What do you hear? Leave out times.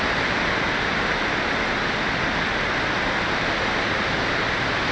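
Steady rush of wind over the onboard camera microphone of an FPV model glider in flight, an even hiss that holds at one level throughout.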